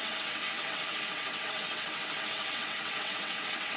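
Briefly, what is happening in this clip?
Metal lathe running under power while a tool bit turns down the outside of a metal tube: a steady whine from the machine over the hiss of the cut, unchanging throughout.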